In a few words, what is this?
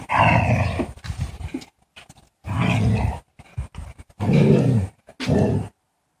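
puppy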